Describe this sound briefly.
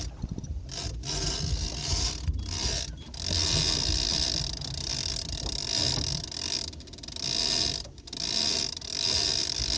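Big-game fishing reel's drag buzzing as a hooked fish pulls line off against a loosened drag, stopping and starting again several times, over a low rumble of wind on the microphone.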